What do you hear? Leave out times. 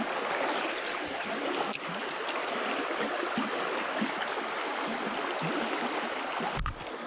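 Shallow stream water running and rippling over rocks in a steady wash.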